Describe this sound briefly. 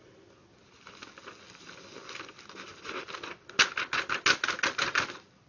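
Firework powder emptied from Piccolo Petes poured off a creased sheet of paper into a plastic Ziploc bag: a dense run of quick crackling ticks, with the plastic crinkling.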